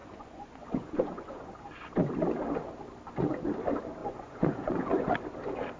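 Choppy water slapping against a fishing boat's hull with wind, in uneven surges about once a second.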